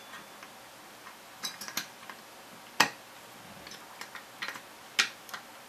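Scattered sharp clicks and knocks from an AMD stock CPU heatsink and its retention clip being worked onto the hooks of the socket's mounting bracket. The loudest, sharpest click comes about three seconds in, with another a little after five seconds.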